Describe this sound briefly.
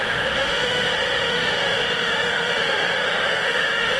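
Underwater pressure-washer jet from a diver's lance, hissing steadily.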